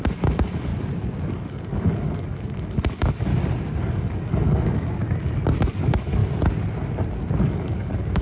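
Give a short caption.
Aerial fireworks going off in irregular succession: many sharp bangs, some in quick clusters, over a continuous low rumble.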